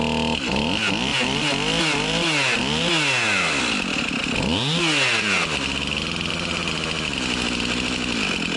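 STIHL MS 271 Farm Boss two-stroke chainsaw running just after a pull start. It holds a steady, higher pitch at first, then is revved in a quick series of about six throttle blips, with one more rev about five seconds in. It then settles to a lower, even idle.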